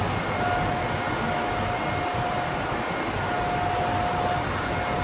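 Steady machinery noise of a chemical tanker's engine room: a dense, even roar of running plant, with a high whine that comes and goes.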